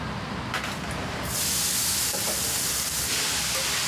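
Kitchen noise in a ship's galley: a steady low hum under everything, a single click just under a second in, then a high, even hiss that starts abruptly about one and a half seconds in and holds.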